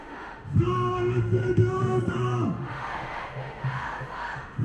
berlin: kottbusser damm - pro Mursi demonstration
demonstration pro Mursi and the muslim brotherhood, Berlin Kottbusser Damm, Saturday evening.
(Sony PCM D50, DPA4060)